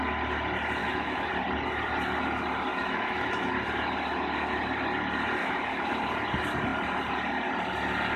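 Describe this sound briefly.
Mobile boat hoist's engine running steadily under load as its slings lift a sailboat out of the water, with a steady high whine.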